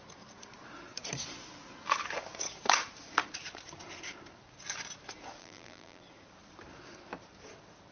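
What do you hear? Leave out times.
A cardboard template being held, shifted against a plastic mud flap and marked with a paint marker: scattered scratches, rustles and small clicks.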